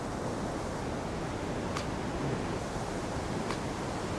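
Ocean surf washing in over the beach, a steady rush of water without separate crashes. Two light clicks stand out, about two seconds in and again near the end.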